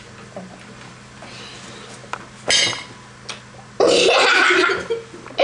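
A girl laughing: a short burst a little under three seconds in, then a louder, breathy laugh about a second long, and a brief voiced sound near the end.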